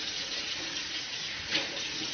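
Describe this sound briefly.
Kitchen faucet running a steady stream into a stainless steel sink while the basin is scrubbed with a sponge.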